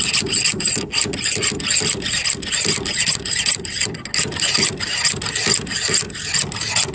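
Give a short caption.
Steel slide hammer being worked to pull a stuck pin from an outboard motor's mount.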